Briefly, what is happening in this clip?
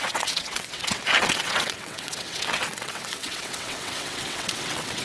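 Bicycle tyres crunching and rattling over loose gravel and black volcanic sand, in uneven surges of noise as the bike rolls along.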